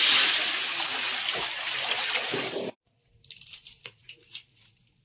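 Water running hard from a tap, loudest at first and then steady, stopping abruptly about two and a half seconds in. A few faint clicks follow.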